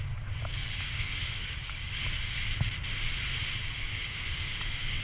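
Bicycle rolling along a wet tarmac path: steady tyre hiss over a low rumble of the ride, with a few small clicks and rattles.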